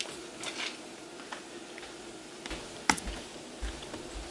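Light crinkling of a cream cheese foil wrapper being handled. Then footsteps on a kitchen floor, soft thumps about every half second, with one sharp click about three seconds in.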